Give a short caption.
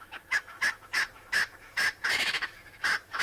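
White rhinos squealing during a shoving fight.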